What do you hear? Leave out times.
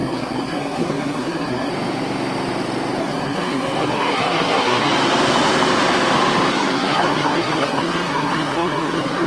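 Steady engine hum, like an idling vehicle.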